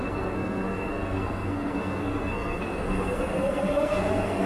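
Marmaray commuter electric train pulling out of the platform: a steady high whine over the running noise, then from about three seconds in the traction motors' whine rising in pitch as the train accelerates.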